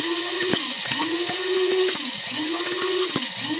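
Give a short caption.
Krups F203 blade coffee grinder pulsed in short bursts, about five in a row, its motor whine rising to speed, holding briefly and falling away each time. The blades are chopping coffee beans down to a fine espresso grind.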